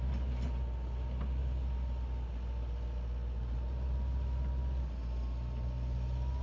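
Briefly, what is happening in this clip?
Engines of a Bobcat 743 skid steer and a Bobcat 442 mini excavator running steadily as they backfill soil, the low engine note shifting slightly with load, over a steady thin whine.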